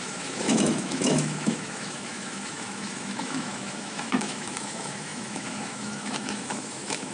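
Hot cooking oil in a frying pan sizzling steadily around tempe and wonton-skin fritters; the burner has been switched off, so the oil is still sizzling as it cools. Two sharp clacks come about half a second in, and a few lighter clicks follow later, as a metal wire strainer and chopsticks knock against the pan.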